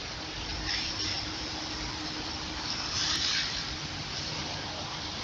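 Steady outdoor hiss with a faint, steady low hum underneath. The hiss swells briefly about half a second in and again, more strongly, around two and a half seconds in.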